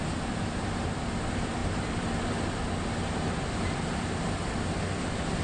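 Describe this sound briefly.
John Deere S780 combine's diesel engine and machinery running steadily at an even pitch, a low drone under a broad hiss.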